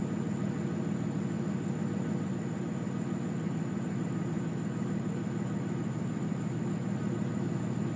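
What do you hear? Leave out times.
Steady low drone of a running vehicle, unchanging for the whole stretch, with a constant faint high-pitched whine above it.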